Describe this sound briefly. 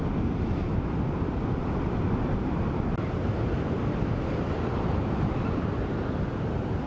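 Heavy ocean surf breaking and washing around granite rocks, a steady rush of water with no single standout crash.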